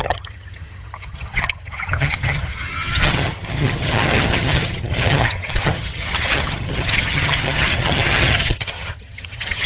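Breaking waves churning and splashing around a camera in the surf, in irregular loud surges with sharp splashes.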